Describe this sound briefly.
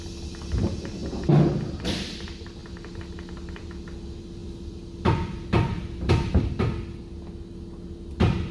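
Scattered knocks and clicks of hands working in a car's engine bay during an oil change.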